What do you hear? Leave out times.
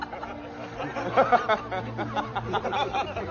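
A person chuckling and giggling.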